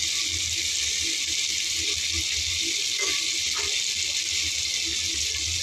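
Onion-tomato masala frying in oil in a steel kadhai, a steady hiss of sizzling, with a couple of light clicks from the steel ladle about three seconds in.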